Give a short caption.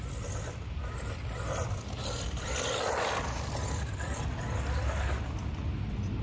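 Arrma Mojave Grom small electric RC truck driving across a grass lawn, its drivetrain gears and motor running with a mechanical whir.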